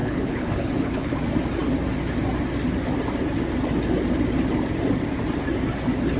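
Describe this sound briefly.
Steady running, trickling water, with a low hum underneath.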